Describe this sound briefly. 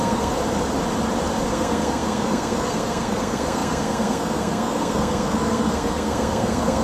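Steady road noise of a car cruising: tyre rumble and engine hum at an even level, with a faint steady drone underneath.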